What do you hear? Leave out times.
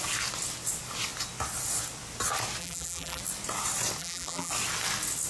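Metal spoon stirring and scraping a coarse spice mix (pickle masala) in a stainless-steel bowl, with irregular clinks of the spoon against the bowl.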